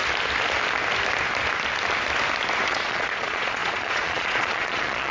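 Audience applauding, a steady mass of hand claps.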